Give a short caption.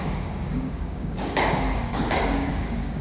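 Squash ball struck by racquets and smacking off the court walls during a rally.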